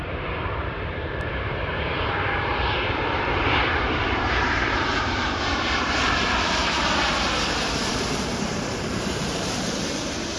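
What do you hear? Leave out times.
Boeing 777-200ER's twin turbofan engines as it passes low overhead on final approach.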